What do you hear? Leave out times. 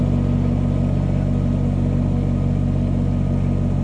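Diesel engine of an old Kubota 2350 compact tractor running steadily under load while the loader's pallet forks gather and lift a brush pile.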